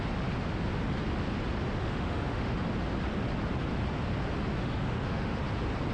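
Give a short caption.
Microlight aircraft in flight: a loud, steady rush of wind and engine noise.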